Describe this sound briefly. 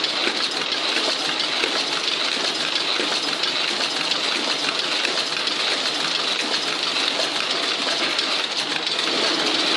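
Sapal BB chocolate-bar wrapping machine running at a steady pace: a continuous, bright mechanical clatter with no break.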